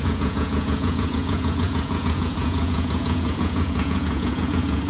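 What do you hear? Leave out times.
1966 Triumph T100's parallel-twin engine idling steadily, with an even, rapid beat of exhaust pulses.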